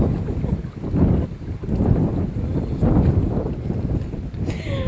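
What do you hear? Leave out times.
Wind buffeting the camera microphone, a low gusty rumble throughout.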